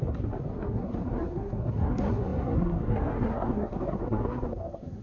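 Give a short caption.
Wind buffeting the phone's microphone, mixed with the rumble of an alpine coaster sled running along its metal track.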